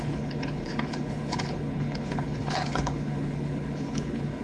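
A few light, sharp clicks and taps of a hand tool against the metal housing of a pneumatic palm sander as it is handled, the clearest about three seconds in, over a steady low hum.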